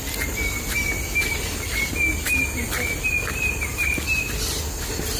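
A bird calling a steady run of short, clear notes, about four a second, creeping slightly higher in pitch, over a low rumble and the faint scuff of footsteps on a dirt trail.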